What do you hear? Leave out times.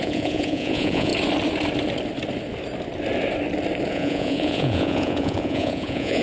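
Mountain bike rolling fast down a dirt and gravel trail: tyres on loose ground and the bike rattling over bumps, with a scatter of sharp clicks and knocks.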